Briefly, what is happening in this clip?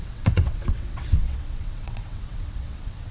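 Typing on a computer keyboard.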